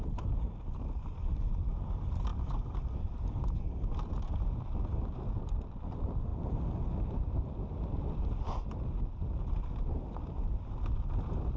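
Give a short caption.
Downhill mountain bike descending a dirt trail: tyres rolling over dirt and stones, the bike rattling and knocking over bumps, with heavy wind rumble on the camera microphone.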